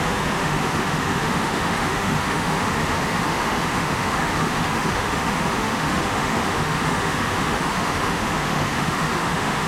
Leliūnų sen., Lithuania, spring's streamlet